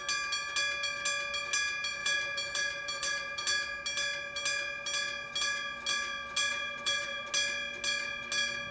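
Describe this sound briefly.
Kyosan electric level-crossing bell (denshō) ringing with even, rapid, unbroken strokes, a clear struck-bell tone. It is the crossing's warning that a train is approaching.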